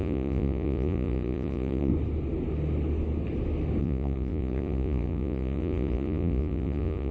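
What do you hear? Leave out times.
Steady low rumble of a motorised fishing kayak under way while trolling, mixed with wind on the microphone and water washing past the hull.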